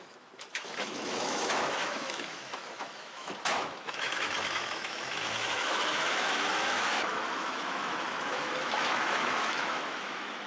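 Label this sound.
van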